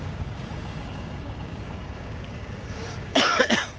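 A person coughing loudly close by, one short rough burst about three seconds in, over a low steady rumble of idling trucks and cars.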